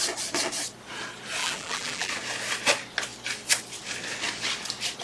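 A flat brush scrubbing oil paint across textured canvas: a run of short, scratchy strokes, several a second, that stops shortly before the end.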